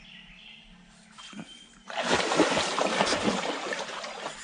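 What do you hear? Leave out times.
Dogs wading and splashing in a shallow creek.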